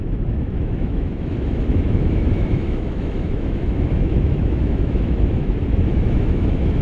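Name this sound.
wind noise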